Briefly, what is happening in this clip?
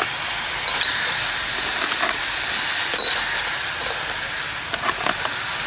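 Crabs being dropped into a steel wok: an irregular run of sharp clicks and short metallic clinks as their shells knock against the pan, over a steady background hiss.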